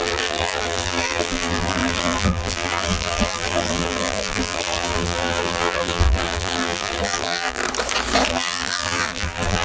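Inflated orange 260 latex modelling balloons squeaking and rubbing against each other as they are twisted into bubbles and folded into loops, in a dense, irregular run of squeaks and scrapes.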